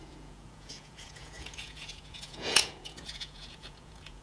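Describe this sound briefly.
Handling noise from a small plastic blower fan's housing being pried at and taken apart: scattered clicks, taps and scrapes of plastic, with a few louder clacks.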